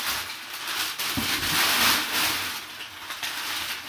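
Crumpled kraft packing paper rustling and crinkling as hands dig through it in a cardboard box, swelling and fading in waves, with one faint knock about one and a half seconds in.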